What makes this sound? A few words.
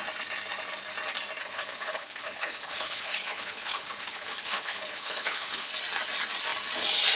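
frying food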